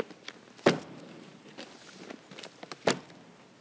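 Thick stacks of printed bill pages being lifted and set down on a table. There are two solid thumps, about a second in and near three seconds, with lighter knocks between them.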